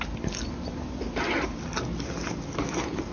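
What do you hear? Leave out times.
Close-miked eating of instant noodles.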